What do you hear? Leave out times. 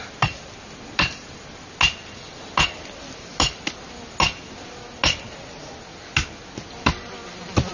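Pickaxe striking stony earth as a dirt bank is dug out by hand.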